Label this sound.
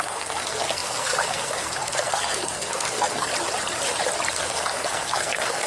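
stream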